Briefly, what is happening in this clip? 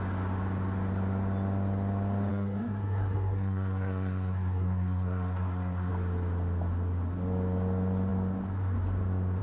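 Mazda3 Turbo's 2.5-litre turbocharged four-cylinder, fitted with a short ram intake, pulling under acceleration.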